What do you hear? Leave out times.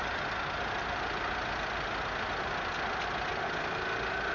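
Road traffic: car engines idling and running with a steady hiss of traffic noise.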